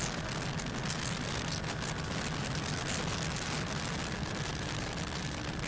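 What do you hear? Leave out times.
Bajaj Pulsar NS160's single-cylinder engine running steadily while the motorcycle cruises at about 100 km/h, under a constant rush of wind and road noise.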